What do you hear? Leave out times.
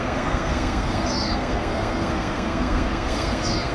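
Steady low rumble and hiss of distant shipyard and harbour machinery noise, without pause.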